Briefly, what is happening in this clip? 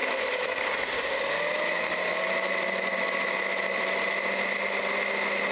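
Traxxas UDR RC truck driving over sand and gravel, heard from its own onboard camera as a steady noisy hiss with a constant high tone.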